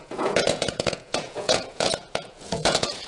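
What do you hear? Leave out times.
Popcorn kernels popping in hot oil in a pot: a rapid crackle of sharp pops over a sizzling hiss.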